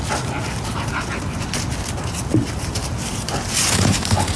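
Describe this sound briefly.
A German shepherd puppy and a potbelly pig sniffing and snuffling at each other on grass, with small scattered rustles.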